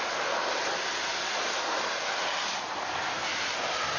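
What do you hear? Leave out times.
Water jet from an Akron severe-duty monitor spraying steadily and striking a bulldozer's mud-caked steel tracks: a continuous loud hiss of high-pressure water and spray.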